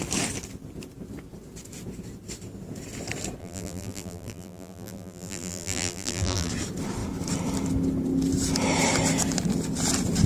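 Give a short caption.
Plastic bag crinkling and bread being torn by hand, in irregular bursts of rustling.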